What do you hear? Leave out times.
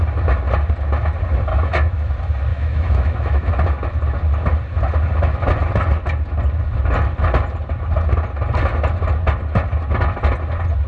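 Onboard sound of a Subaru Outback running fast over a rocky gravel dirt track: a steady deep rumble of engine, tyres and wind.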